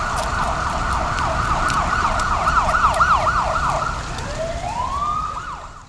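Ambulance siren wailing in fast up-and-down sweeps over a low rumble. It slows to a few long glides and fades out near the end.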